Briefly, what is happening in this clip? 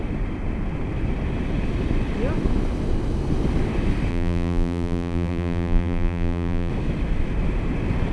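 Wind rushing over the camera microphone in flight under a tandem paraglider.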